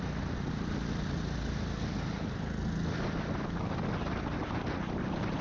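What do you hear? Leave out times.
Racing go-kart engine running hard at racing speed, heard close up from the kart itself, its pitch shifting only a little through the corners.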